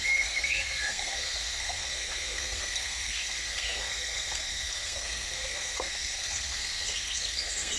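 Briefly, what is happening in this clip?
Forest ambience: a steady high insect drone with clusters of short bird chirps coming and going. A few faint knocks of a knife on a wooden cutting board.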